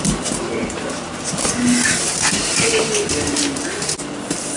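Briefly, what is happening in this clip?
Five-week-old Pomsky puppies moving about on a hard wood-grain floor, with scattered light clicks and taps of their claws and paws.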